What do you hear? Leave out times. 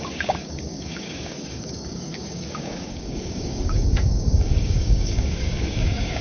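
Water sounds around a kayak, with light trickling and scattered small clicks.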